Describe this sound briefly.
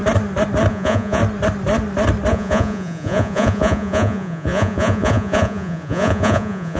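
McLaren 600LT's twin-turbo V8 revved hard while the car stands still, heard loud through its top-exit exhausts.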